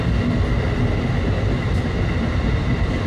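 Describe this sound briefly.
Amtrak Northeast Regional passenger train running through a tunnel, heard from inside the rear car: a steady low rumble of wheels on rail with scattered sharp clicks.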